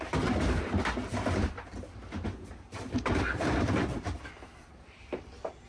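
Plastic storage tote being slid back onto a shelf: two bouts of scraping and knocking, then a couple of light clicks near the end.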